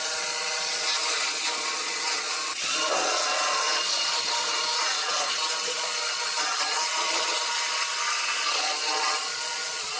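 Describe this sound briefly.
Electric jigsaw cutting through pallet boards, its motor whine wavering as the blade works along the curve.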